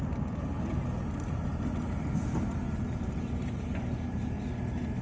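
Steady drone of heavy diesel machinery running: a trailer-mounted concrete pump fed by a transit mixer truck, pumping concrete, with a faint steady higher tone over the low rumble.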